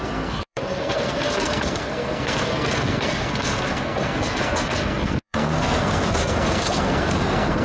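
City trams running on street track: steel wheels clatter and click over the rail joints, over a steady hum of traffic. The sound cuts out abruptly twice, each time for a moment.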